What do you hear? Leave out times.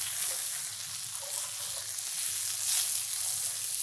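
Bone-in pork loin and new potatoes frying in butter and rosemary in a pan.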